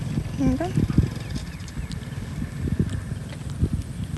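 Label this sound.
monkey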